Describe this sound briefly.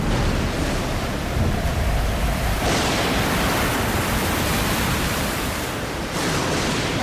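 Storm at sea.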